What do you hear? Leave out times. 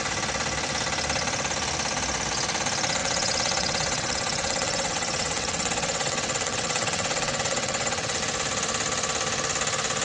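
2005 Acura RL engine idling steadily, recorded close to the accessory drive belt and pulleys, with a persistent noise from the belt area. The noise did not change after a new drive belt tensioner, and it goes away briefly when sprayed with WD-40 before coming back.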